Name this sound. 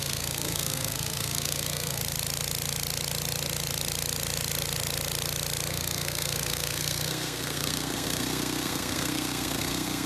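snow blower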